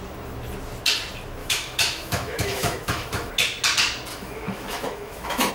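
A barber's hand slapping and patting the face and neck: a run of sharp, irregular slaps on skin, about a dozen.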